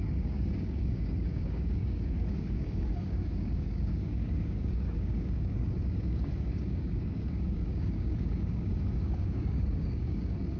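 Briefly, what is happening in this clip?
Steady cabin noise of a jet airliner on its descent to land, a deep even rumble of engines and rushing air heard from inside the cabin.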